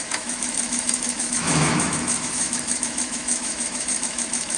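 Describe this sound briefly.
ROYAL YHC1501 single-head, 15-needle embroidery machine running steadily, its needles stitching in a fast, even rhythm while it embroiders a shoe.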